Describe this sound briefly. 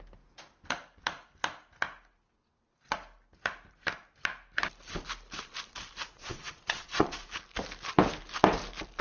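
Boiled potato and egg being mashed in a glass bowl, with many quick knocks and scrapes of the masher against the glass. There are also two short bursts of rapid, even clicking and a stretch of rustling.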